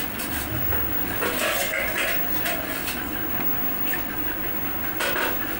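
A crochet hook and yarn being handled: a few soft clicks and rustles, with a small cluster about one and a half seconds in and another near the end, over a quiet room background.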